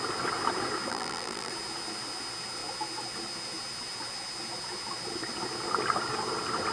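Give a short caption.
Underwater recording.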